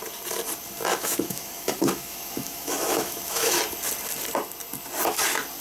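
Small kitchen knife cutting a soft pear into large chunks on a plastic cutting board: irregular short knocks of the blade through the fruit onto the board, roughly one or two a second.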